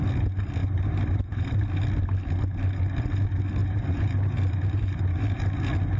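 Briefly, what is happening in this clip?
Steady, loud low rumble of wind and road vibration picked up by a seat-mounted GoPro Hero 2 as a bicycle rolls along pavement.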